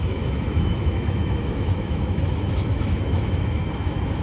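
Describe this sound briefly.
Tasrail freight train's container wagons rolling past: a steady low rumble of wheels on rail.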